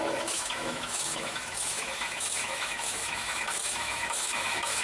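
Weeden No. 49 model steam engine running under steam, its exhaust puffing out in hissing bursts in a loose rhythm, a little under two a second, over a faint low hum.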